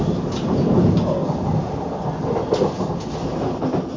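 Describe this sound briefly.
Interior running noise of a Siemens Class 700 Desiro City electric train under way: a steady rumble of wheels on rail that swells and eases several times, with scattered sharp clicks from the track.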